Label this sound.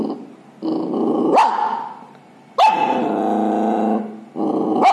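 dog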